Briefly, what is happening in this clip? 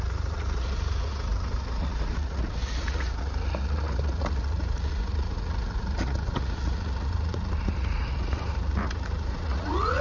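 A few sharp handling clicks over a steady low rumble, as the inflation hose is unplugged and fitted to another valve.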